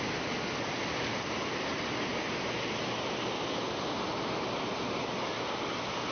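Ocean surf breaking and washing onto the beach, a steady rushing sound.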